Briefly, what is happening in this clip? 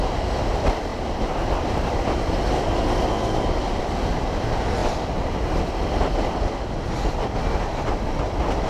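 Wind rushing over the microphone with the road and engine noise of a moving motor scooter, and a few brief rises and falls in engine pitch.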